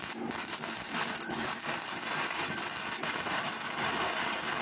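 Stick (SMAW) welding arc from an E6011 electrode, crackling and sizzling steadily as a tack weld is laid on a plate fit-up.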